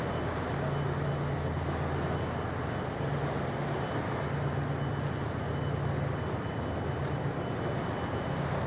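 Wightlink car ferry St Clare passing close by: a steady low drone from its engines over a broad rushing noise, with a faint high whine that stops about eight and a half seconds in.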